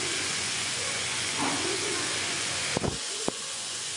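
Marinated chicken pieces sizzling steadily in oil in a nonstick frying pan over medium-high heat. A couple of sharp knocks come about three seconds in.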